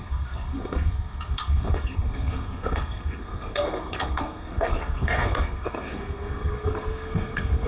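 Scattered small clicks and taps of hands and tools working on a circuit board being soldered, with one sharper click about five and a half seconds in.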